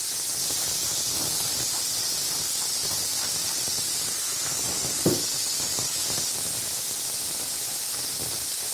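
Strips of venison sizzling in a frying pan of rapeseed oil heated to its smoke point, a steady high hiss as the meat sears.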